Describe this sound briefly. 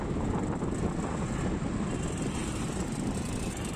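Steady rushing road and wind noise from riding through city traffic.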